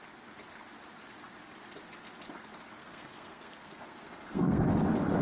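Steady rain pattering against a window, then, almost four and a half seconds in, a clap of thunder starts suddenly and rolls into a loud, low rumble.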